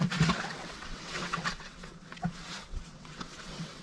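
Irregular rustling and small clicks of gloved hands handling a freshly caught perch at a bucket.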